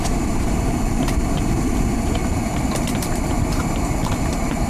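Steady low hum with scattered light clicks and taps, several close together about three seconds in, from short ice-fishing rods and gear being handled.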